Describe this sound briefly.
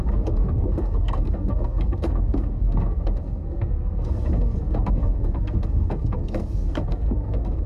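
Daihatsu Hijet kei truck in four-wheel drive driving over a gravel riverbed, heard from inside the cab: engine running under a rumble of tyres on loose stones with many small knocks and rattles.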